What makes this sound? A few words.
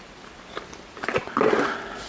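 glue bottle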